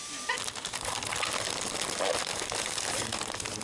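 Plastic bags and wrapping paper rustling and crinkling as goods are handled and packed, many small irregular crackles starting about half a second in.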